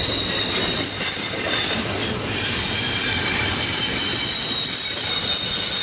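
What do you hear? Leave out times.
Wheels of a long CN intermodal freight train squealing against the rail on a sharp curve as the cars roll past. Several high-pitched squeals overlap, each starting, stopping and shifting pitch, over the steady rumble of the wheels.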